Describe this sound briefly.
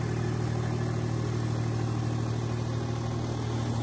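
Massey Ferguson GC1723E compact tractor's three-cylinder diesel engine running at a steady, even speed while the loader holds the man-lift basket raised.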